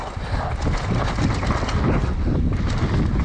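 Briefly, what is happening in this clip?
Mountain bike running down a rough dirt trail, heard from an on-bike or helmet action camera: wind on the microphone mixed with the clatter of tyres and bike over the ground.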